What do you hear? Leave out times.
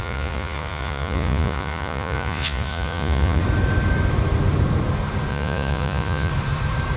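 Pacific National NR-class GE diesel-electric locomotives pulling a heavy freight train away from a stop and rolling past, with a steady diesel rumble that grows louder as the lead locomotive draws level.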